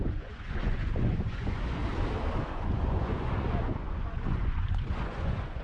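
Wind buffeting the microphone, a heavy uneven rumble, over the steady wash of shallow sea water and small waves.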